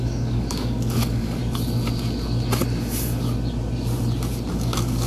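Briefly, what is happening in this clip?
A box cutter slicing packing tape and scraping along a cardboard box, giving irregular scratches and crackles over a steady low hum. Birds chirp faintly now and then.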